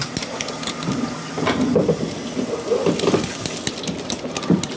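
Kitchen clatter: scattered light clicks and knocks of utensils and cookware as food is prepared at the counters and stove.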